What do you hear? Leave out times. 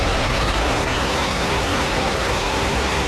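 Steady rain falling, an even hiss without any let-up.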